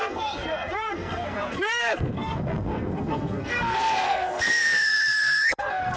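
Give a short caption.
Several voices shouting on the pitch around a ruck.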